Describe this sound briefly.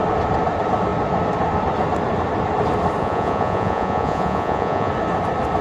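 Long Island Rail Road M3 electric multiple-unit car running at speed, heard from inside the car: a steady rumble of wheels on rail under a steady whine.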